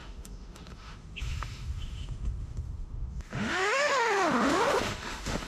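Nylon tent door zipper being pulled open: a rasping zip of about a second and a half that rises and falls in pitch, then a short, louder zip just before the end.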